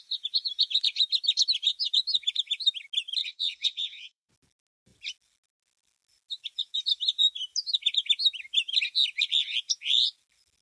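Small songbirds twittering: two long runs of rapid, high chirps, each about four seconds long, with a pause of about two seconds between them.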